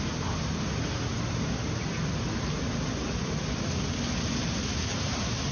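Steady rushing noise with a low rumble underneath, unchanging and without distinct events.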